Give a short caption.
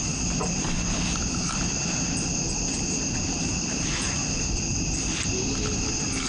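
A steady chorus of night insects, crickets or similar, trilling at several fixed high pitches, with a few faint clicks and knocks scattered through it.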